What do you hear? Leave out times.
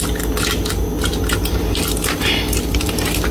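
Aluminium foil crinkling in scattered faint crackles as hands press and twist the ends of a foil packet to seal it tight.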